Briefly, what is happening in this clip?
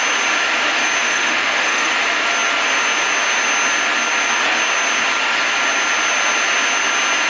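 Steady, even hiss with a faint constant high whine, unchanging throughout. No sound from the bird or its feeding is heard.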